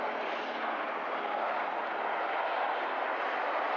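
Twin-engine Airbus A350 jet airliner at takeoff thrust as it rotates and lifts off: a steady rushing jet engine noise with little deep bass.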